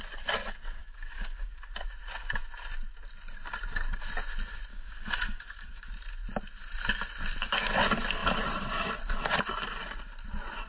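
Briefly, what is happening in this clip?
Wind buffeting the microphone in gusts, over irregular rustling and scraping of dry palm fronds.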